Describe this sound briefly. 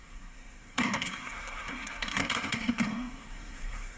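Jukebox record-changer mechanism clicking and clunking as it selects and loads a record.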